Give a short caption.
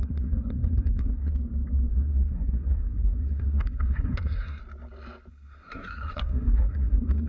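Loud low rumble on a handheld GoPro's microphone as the walker moves along, with cars passing on the road beside the path.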